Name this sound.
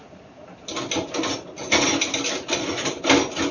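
jars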